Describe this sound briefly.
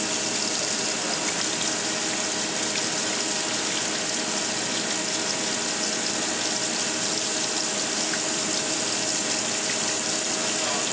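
Wasino Meister V3 CNC surface grinder running, its wheel grinding a workpiece under coolant: a steady hiss and hum with several steady tones.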